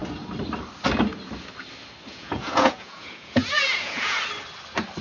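Spare tire and wheel being handled and offered up to the van's wheel hub to test the fit: a series of separate clunks and knocks, with a rasping scrape about three and a half seconds in.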